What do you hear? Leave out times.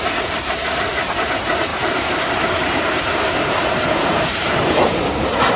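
A pressure washer's high-pressure water jet blasting mud off a Jeep's tyre and wheel arch: a steady spray that hardly changes.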